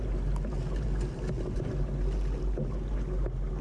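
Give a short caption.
Steady wash of water along the hull of a Laser sailing dinghy under sail, with wind buffeting the microphone and a few small knocks and ticks.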